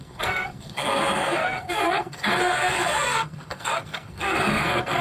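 Petung bamboo strip scraping and creaking against a steel hand-lever bending jig as a cage frame is bent. There are several scraping strokes, the longest about a second each, with short knocks between them.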